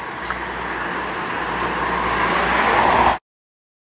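Street traffic noise: a passing vehicle's sound growing steadily louder, then cut off suddenly about three and a half seconds in.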